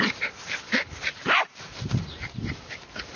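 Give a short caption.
Rat terrier at play on a grass lawn.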